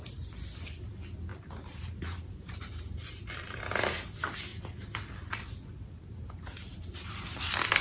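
Paper rustling and scraping as the pages of a large picture book are handled and turned, loudest for a couple of seconds near the end, over a low steady hum.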